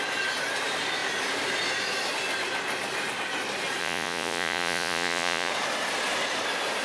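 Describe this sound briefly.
Long freight train's intermodal cars rolling steadily past, steel wheels on rail, with a faint, wavering squeal from the wheels.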